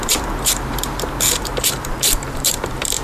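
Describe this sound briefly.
Ratchet wrench with a 7 mm socket loosening a bolt.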